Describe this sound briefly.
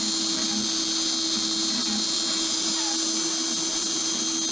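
Compact router spindle on a CNC carving machine running at a constant speed, its bit cutting a relief carving into construction-grade plywood: an even high whine with one steady hum beneath a hiss of cutting.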